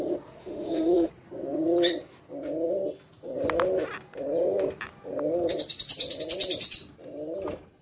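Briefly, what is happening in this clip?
A mix of caged birds calling.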